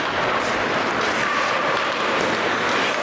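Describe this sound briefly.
Ice hockey play in an indoor rink: skate blades scraping the ice and sticks and puck clacking and thudding, echoing in the hall.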